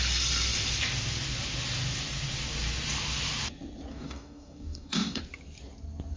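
Raw rice pouring from a bag into a metal pot of broth: a steady hiss that stops abruptly about three and a half seconds in. Then quieter stirring in the pot with a wooden utensil, with one sharp knock of it against the pot about a second later.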